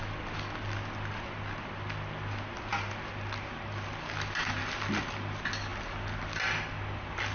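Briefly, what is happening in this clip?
Plastic courier mailer bag being opened by hand: scattered rustling and crackling of the thin plastic, with a few sharper crackles.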